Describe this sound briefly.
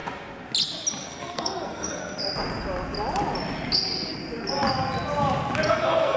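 Basketball sneakers squeaking over and over on a hardwood gym floor, short high squeals one after another.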